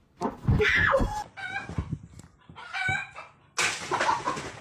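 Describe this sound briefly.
A chicken squawking and clucking in a run of loud, wavering calls.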